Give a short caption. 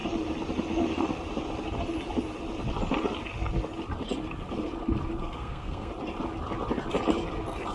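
Bicycle rolling over a bumpy dirt track, with a steady clatter of small irregular knocks and rattles from the bike and its loaded wire front basket over tyre noise.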